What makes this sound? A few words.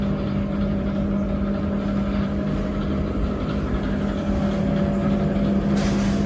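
hum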